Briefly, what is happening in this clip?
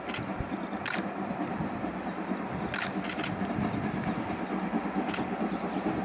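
Distant JNR Class C58 steam locomotive working hard with a heavy train, its exhaust a steady rumble that grows slightly louder as it comes on. A handful of short sharp clicks sound over it.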